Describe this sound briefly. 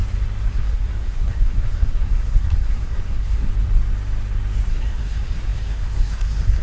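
Steady low hum and rumble with a few constant tones.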